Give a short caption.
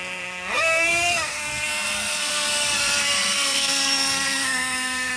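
Nitro-powered RC truck engine, a Traxxas Revo 3.3, running as the truck drives.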